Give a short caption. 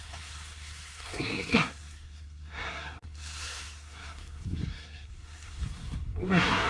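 A man breathing hard in gasps.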